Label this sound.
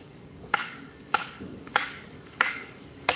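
bamboo chopping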